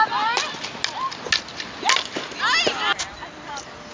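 Field hockey sticks cracking against hard plastic balls in shooting practice: about six sharp, separate cracks spread over the few seconds, with players' voices faint in the background.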